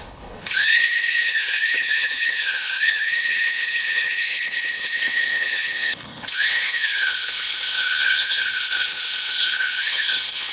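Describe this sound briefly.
Angle grinder grinding down weld spots on a steel bench vise body, its loud whine wavering and sagging in pitch.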